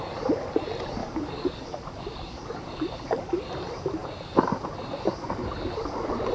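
A knife blade pressing and scraping against a rock, making a few light clicks and one sharper knock about four and a half seconds in, over a low rumble of wind and sea.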